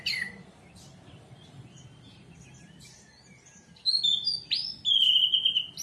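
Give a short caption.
Orange-headed thrush singing.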